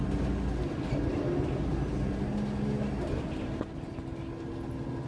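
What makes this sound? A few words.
bus engine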